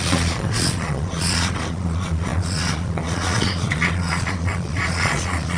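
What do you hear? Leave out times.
Graphite pencil scratching on paper in short, irregular strokes, faint, over a low steady hum.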